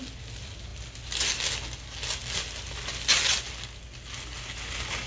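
Clear plastic packaging bag crinkling as it is pulled and torn open by hand, in several bursts, the loudest about three seconds in.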